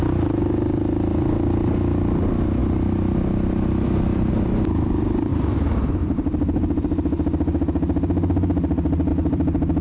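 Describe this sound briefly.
Kawasaki KLR 650 single-cylinder four-stroke engine running loud and fairly steady while the motorcycle is ridden.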